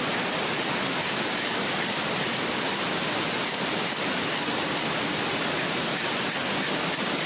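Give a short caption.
Felt-tip marker colouring.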